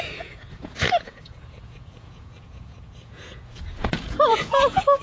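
A sharp knock or slap about three and a half seconds in, after a mostly quiet stretch with one softer knock near the start. It is followed by a person's voice in short, rising-and-falling notes.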